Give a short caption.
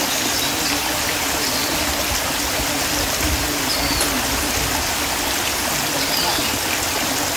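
Shallow stream water flowing and trickling steadily over flat rock.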